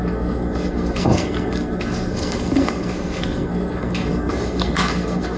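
A person chewing a mouthful of coffee beans, with a few crisp crunches over a steady low hum.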